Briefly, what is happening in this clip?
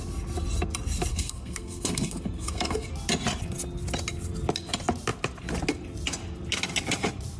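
A brush scrubbing a wet gas stove burner grate in a tub of soapy water: rapid, irregular scraping strokes with small knocks of the grate against the tub.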